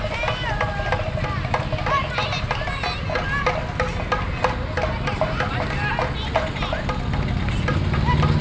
Saundatti, Crossroads, Children and percussions
India, Karnataka, Saundatti, crossroads, horns, children, percussions